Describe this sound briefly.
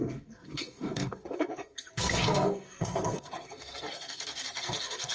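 Toothbrush scrubbing teeth at a bathroom sink.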